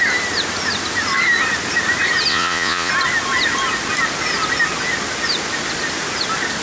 Soundscapes > Nature
Birds on the coast 4
Tascam DR-60 LOM Uši Pro (pair)
nature, coast, birds